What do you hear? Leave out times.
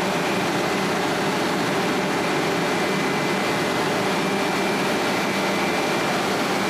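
HDPE pipe extrusion line running: a loud, steady machine noise with a low hum and a few constant tones from the extruder drive and the line's motors and pumps.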